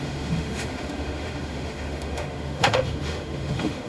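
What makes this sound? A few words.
boiler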